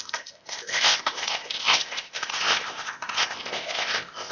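Foil wrapper of a 2004 Bowman baseball card pack crinkling steadily as it is opened and handled, a dense crackle throughout.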